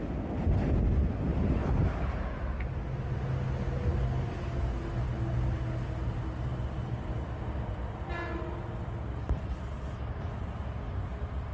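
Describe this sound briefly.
Metro-North commuter trains sounding their horns over the steady rumble of trains in the station.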